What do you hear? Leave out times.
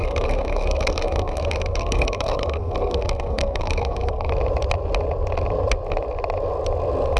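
Bicycle ride heard through a camera mounted on the bike: steady rumble of the tyres and frame vibration on the concrete path, with wind on the microphone. Many small knocks and rattles come from bumps in the surface.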